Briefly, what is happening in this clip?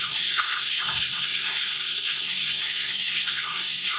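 A steady, even hiss.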